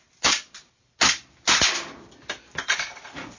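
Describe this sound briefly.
Gas airsoft pistol, a Beretta 93R replica, firing four sharp single shots.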